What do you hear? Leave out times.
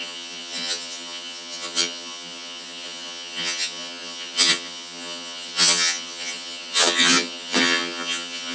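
Small toy cars being set down one after another on a wooden table: scattered light clicks and knocks, the loudest two in quick succession late on.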